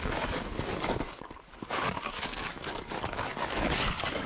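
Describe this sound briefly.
Short gliding snowshoes (Anar forest skis) sliding and scraping through soft, deep snow, with crunching and crackling as they push through twigs and shrubs. The noise swells and drops unevenly with each move.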